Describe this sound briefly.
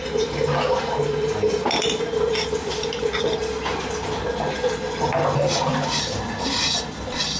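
A metal spoon clinking, tapping and scraping against a steel plate and a glass mixing bowl as spice pastes and dried herbs are scooped in, a run of irregular sharp clicks.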